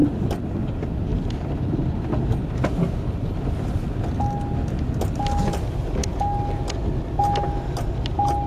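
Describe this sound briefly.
Car interior during a rainstorm: the car running with a steady low rumble while raindrops tick and patter on the roof and windows.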